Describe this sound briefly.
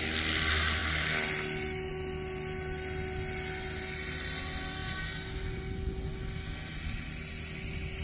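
SAB Goblin Kraken 580 electric RC helicopter in flight.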